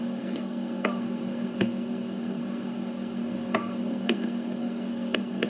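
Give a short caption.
Stylus tip tapping and clicking on a tablet's glass screen during handwriting: about nine light, irregular clicks over a faint steady hum.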